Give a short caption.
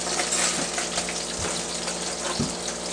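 Eggplant slices sizzling and crackling in hot oil in a frying pan, a steady hiss with scattered pops.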